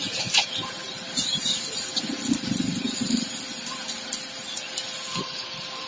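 Giant taro (maan kochu) fritters sizzling in hot oil in a pan, a faint steady hiss with small scattered crackles. About two and a half seconds in, another fritter is laid into the oil by hand.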